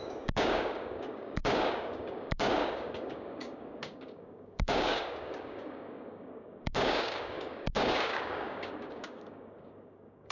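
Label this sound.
gunshot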